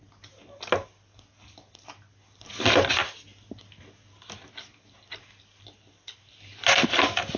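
Someone biting and chewing a piece of dark chocolate: short, crackly bursts about one, three and seven seconds in, the last the loudest.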